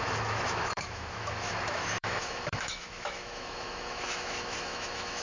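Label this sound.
screwdriver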